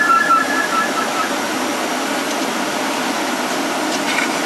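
Steady engine and propeller noise heard inside the cabin of a small propeller plane on the ground. A short two-pitch beeping pulses for about the first second and a half.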